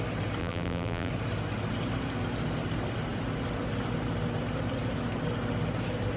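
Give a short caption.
The FS-Sugar ETL sugarcane juicer's two-horsepower electric motor and gearbox running steadily, driving its stainless steel rollers with a constant hum.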